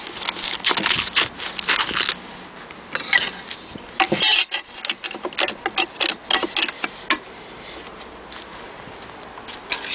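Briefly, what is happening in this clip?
Irregular clicks, knocks and rustles of hands handling a sewing machine's wooden case, electric cords and papers.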